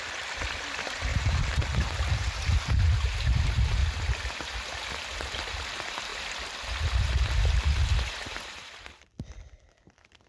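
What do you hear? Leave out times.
Steady hiss of rain and running water.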